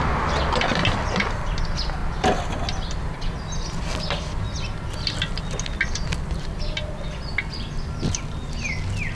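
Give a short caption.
Scattered small knocks and clicks.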